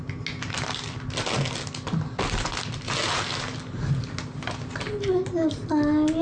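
Crinkling of a foil toy blind-bag wrapper being handled and crumpled, in several loud bursts over about three seconds. Near the end a voice sings a few held, sliding notes.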